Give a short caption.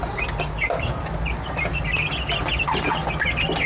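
Chicks peeping continually as they feed: many short, high peeps overlapping, with scattered sharp taps and clicks.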